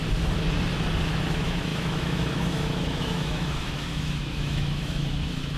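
An engine running steadily with a low, even hum, over a constant outdoor background noise.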